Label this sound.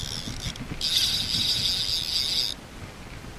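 fishing reel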